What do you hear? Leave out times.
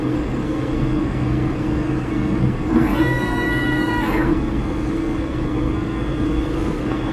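xTool P3 laser running with a steady low machine hum.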